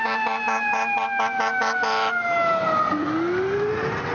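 Fire engine siren: a wailing tone sliding slowly down, with a rapid pulsing yelp laid over it for the first two seconds or so, then winding back up in pitch near the end.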